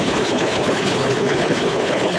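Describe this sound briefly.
Coal hopper cars of a freight train rolling past close by: steel wheels running on the rails in a steady, loud noise that does not let up.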